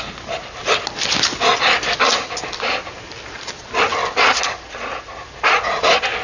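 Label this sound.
dog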